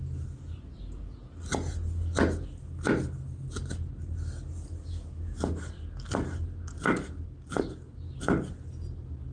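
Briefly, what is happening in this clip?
Chef's knife dicing a peeled tomato on a wooden cutting board.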